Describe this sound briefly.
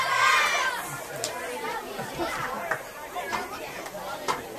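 Children's voices shouting and calling out in the open air.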